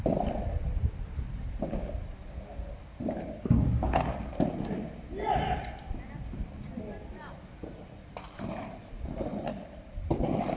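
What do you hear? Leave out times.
Padel ball struck by rackets during a rally.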